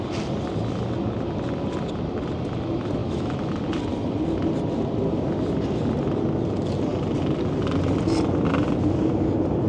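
Riding noise from an electric bike: a steady rush of wind and tyre noise with a faint wavering hum, growing slowly louder, with a few light clicks.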